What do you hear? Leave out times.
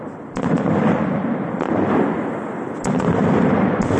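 Aerial firework shells bursting one after another in a professional display.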